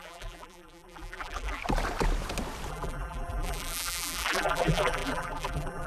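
Canoe being paddled: paddle strokes swishing and splashing in the water, with scattered small knocks and clicks, getting louder about one and a half seconds in and loudest with a strong swish around three and a half to four and a half seconds in.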